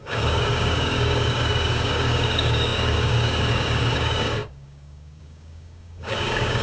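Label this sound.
power drill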